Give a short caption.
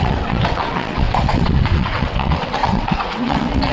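Irregular clip-clop of hard steps on stone paving, with voices in the background.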